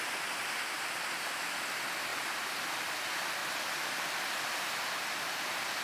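Sioux River rushing over rapids: a steady, even rush of fast-flowing water that does not change.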